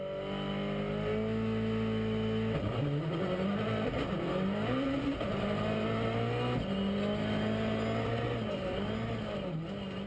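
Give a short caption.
A rally car's engine revving and accelerating, its pitch climbing and dropping several times as it changes gear.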